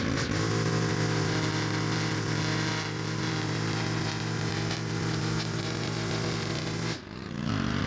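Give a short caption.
Stihl gas string trimmer running, its engine revving up and dropping back repeatedly as the spinning line edges grass along a concrete sidewalk, with stretches of high hiss from the cutting line.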